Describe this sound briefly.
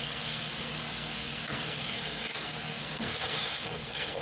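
Julienned carrots and chayote frying in a large pan with a steady sizzle while a wooden spatula stirs and tosses them. The stirring brings scraping rustles and two sharp knocks of the spatula against the pan.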